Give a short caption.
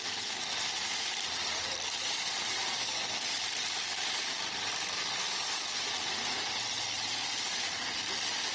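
Several race car engines running together, a steady dense din with no single engine standing out.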